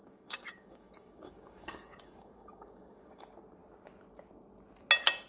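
Close-up chewing of a falafel-salad sandwich in pita bread: soft, wet mouth clicks scattered throughout, with a louder cluster of sharp clicks about four and a half seconds in.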